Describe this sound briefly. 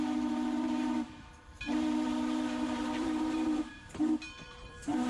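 Frisco 1630, a Baldwin 2-10-0 steam locomotive, blows its steam whistle in a long, long, short, long pattern: the grade-crossing signal.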